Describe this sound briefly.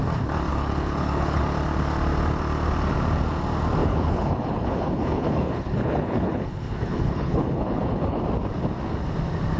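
Custom cruiser motorcycle engine running while riding, its pitch rising and falling several times with short dips as the rider speeds up and changes gear.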